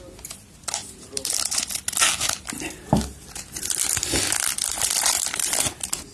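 The wrapper of an O-Pee-Chee hockey card pack being torn open and crinkled by hand: several bursts of crackling, with the longest stretch a little past the middle.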